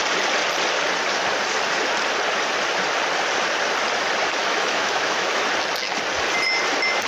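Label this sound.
stream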